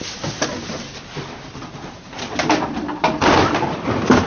Parque Santander., Cra., Mompós, Bolívar, Colombia - Bodega de reciclaje
Una bodega de reciclaje donde compactan botellas de plástico, cartón y chatarra.
Depresión Momposina, Bolívar, Colombia, 2 May 2022, 10:52